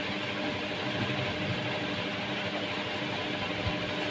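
Steady low hum and hiss of room tone, with a single soft knock just before the end.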